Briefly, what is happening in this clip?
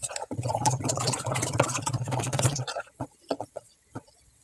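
A spoon stirring a thin liquid batter of eggs, condensed milk and water in a bowl.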